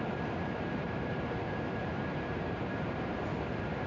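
Steady running hum and whir of a stationary E7 series Shinkansen's onboard equipment at the platform, doors closed, with a thin steady high tone over it.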